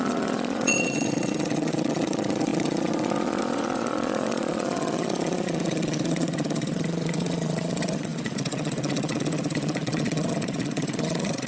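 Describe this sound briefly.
Small motorcycle engines running under load in deep mud, revving up and dropping back several times as the bikes strain to move.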